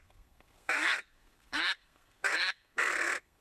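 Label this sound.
duck call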